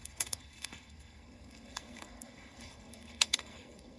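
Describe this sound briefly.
Small kindling fire of dry leaves and wood splinters catching under a flat stone: a faint crackle with a few sharp snaps.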